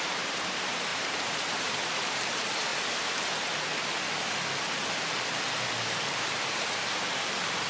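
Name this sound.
rain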